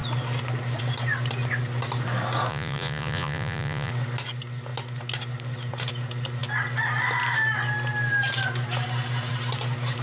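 A rooster crowing once, about six and a half seconds in, ending in a long, slightly falling note. Underneath are a steady low hum and scattered small clicks.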